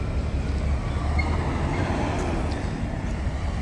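A car engine running close by, a low rumble that swells about two seconds in as a vehicle moves past.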